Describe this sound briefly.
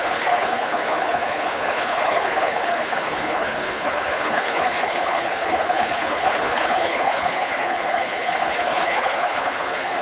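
Motorcycle engines revving.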